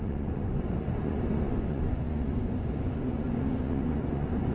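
Car on the move, heard from inside the cabin: steady engine and tyre noise, with a steady hum coming in about one and a half seconds in.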